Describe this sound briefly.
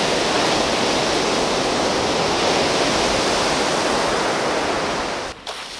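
Surf washing onto a beach, a steady rushing noise that swells and fades as the waves come in. Its level jumps abruptly a few times.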